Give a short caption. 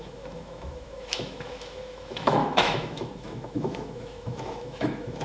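Scattered wooden knocks, clicks and rubbing as wooden crossbow parts are handled and fitted on a workbench and a clamp is adjusted.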